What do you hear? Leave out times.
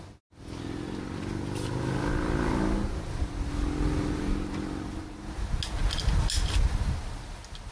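Hand tools working on a car's brake caliper bracket.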